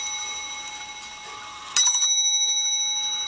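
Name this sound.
clock chime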